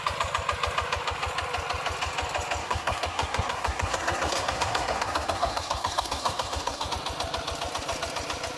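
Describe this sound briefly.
Single-cylinder diesel engine of a two-wheel walking tractor chugging steadily under load as it works the field, a fast, even beat of exhaust pulses.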